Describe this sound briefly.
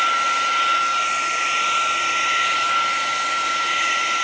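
Wagner HT400 electric heat gun running steadily, its fan blowing with a constant high whine. It is warming a fresh epoxy resin top coat so the resin flows and levels out finger smear marks.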